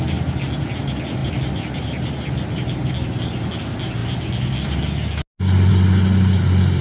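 Diesel dump truck engine running at low speed as the loaded truck crawls along a muddy haul road, with insects chirping rapidly and regularly. About five and a half seconds in, after a short break in the sound, diesel truck engines run louder and drone more deeply, easing off near the end.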